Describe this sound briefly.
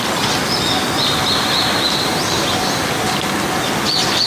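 A small bird chirping in runs of quick, repeated high notes over a steady low background rumble.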